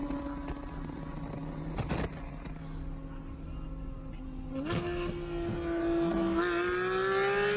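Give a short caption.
Porsche 911 GT3 RS naturally aspirated flat-six through an IPE exhaust, cruising with a steady note and a few sharp exhaust pops.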